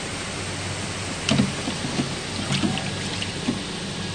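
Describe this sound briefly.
Hands sloshing in a cooler of ice water, stirring fish and ice cubes, with short splashes and knocks.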